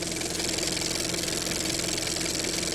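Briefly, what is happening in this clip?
Motorcycle engine running steadily.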